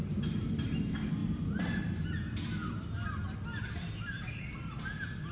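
Background birds chirping, many short calls that swoop up and down, thickest from about one and a half seconds in, over a low steady rumble.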